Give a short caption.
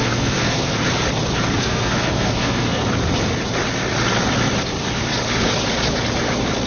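Class 42 Warship diesel-hydraulic locomotive hauling a train on its single working engine, a steady low drone with wind rushing past, heard from the leading coach window.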